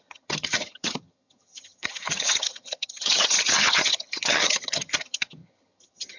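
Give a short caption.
Foil trading-card pack wrappers being torn open and crinkled by hand, in repeated bursts of crinkling with short silent gaps between them.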